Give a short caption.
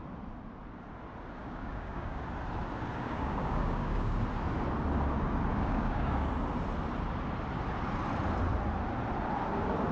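Street traffic.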